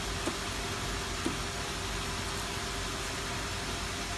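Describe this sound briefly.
Steady background hum, with a few faint clicks and taps as a replacement key lock cylinder is handled and fitted into a car's door handle.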